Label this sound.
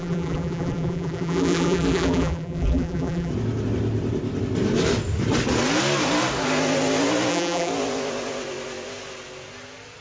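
race car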